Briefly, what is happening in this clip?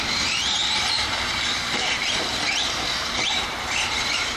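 Radio-controlled cars running on a dirt track, their motors whining and rising and falling in pitch as they speed up and slow down, several overlapping.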